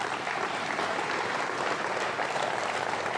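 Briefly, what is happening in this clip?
Crowd applauding.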